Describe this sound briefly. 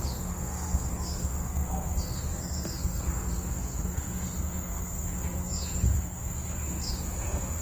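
Steady high-pitched insect drone, with many short falling chirps coming and going above a low rumble.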